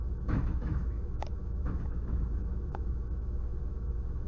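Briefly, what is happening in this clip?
Electric commuter train's sliding doors closing.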